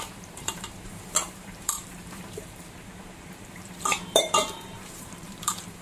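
A hand mixing thick spiced flour batter in a steel bowl, with scattered clicks and clinks against the bowl and a short ringing clink about four and a half seconds in. A low steady hum runs underneath.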